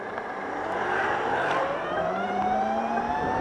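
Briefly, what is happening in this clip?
Wind and road noise while riding a Gogoro electric scooter.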